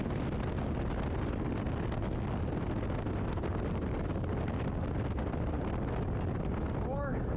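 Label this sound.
buggy engine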